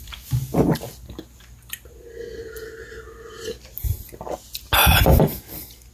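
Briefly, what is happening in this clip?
Glass mason jars knocking and being set down on a countertop, with sips and swallows of juice and water between.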